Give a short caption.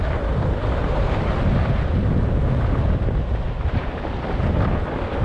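Wind rushing over a GoPro's microphone during a downhill ski run, with the steady hiss of skis sliding on snow.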